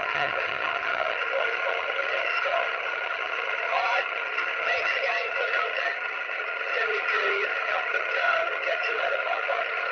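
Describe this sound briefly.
Single-sideband voice from a distant amateur station relayed through the RS-44 satellite and heard on the receiver: a thin, hard-to-follow voice buried in loud steady hiss. The satellite is only about two degrees above the horizon, near loss of signal.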